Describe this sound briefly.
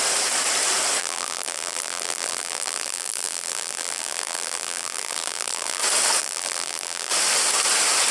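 Strips of chruściki (angel wing) dough deep-frying in hot canola oil: a steady sizzle with a few small pops.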